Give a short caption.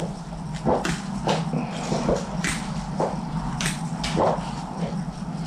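Small bonsai scissors snipping the leaves off a lemon tree, leaving the petioles on, with light leaf rustling.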